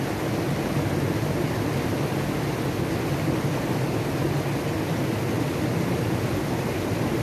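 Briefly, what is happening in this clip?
Mountain creek rushing and splashing over boulders in a small cascade: a steady, unbroken rush of water.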